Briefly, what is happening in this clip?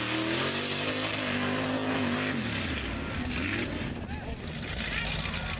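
Mud truck engine revving as it drives through a mud bog.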